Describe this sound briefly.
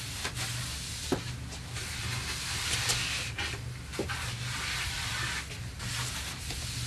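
Overhead kitchen cabinet doors knocking and clacking as they are opened, shut and handled.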